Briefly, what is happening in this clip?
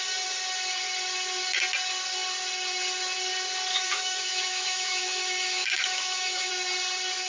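A faint steady hum of several held tones, broken by a few sharp taps of a cardboard stencil and pencil against a wall.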